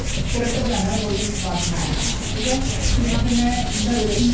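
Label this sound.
whiteboard eraser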